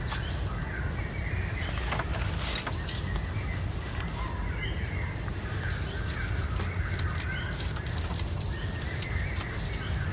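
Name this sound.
bird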